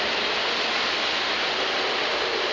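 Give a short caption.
Lionel O gauge three-rail model trains running: a steady whirring rattle of motors and wheels on the track, with a faint steady hum underneath.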